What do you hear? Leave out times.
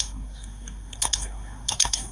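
Computer keyboard keys and mouse buttons clicking while a password is entered: about six quick pairs of sharp clicks at irregular spacing, over a faint steady low hum.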